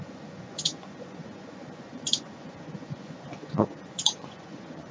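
Computer mouse clicking: single clicks spaced a second or more apart, with a quick double click about four seconds in. A brief soft low sound comes just before the double click.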